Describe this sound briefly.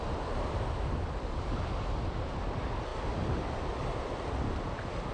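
Wind blowing across the microphone, with a steady rush of surf breaking on a beach.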